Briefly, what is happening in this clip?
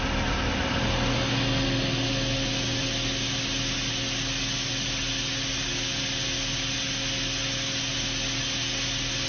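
Tractor engine running steadily while shelled corn is augered into a grain bin.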